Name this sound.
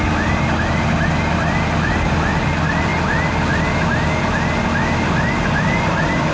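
reversing alarm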